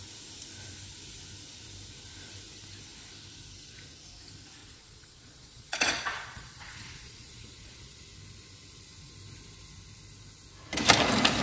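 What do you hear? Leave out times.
Hot oil sizzling and crackling in a frying pan as pieces of food are fried and turned with metal tongs, with small clicks of the tongs.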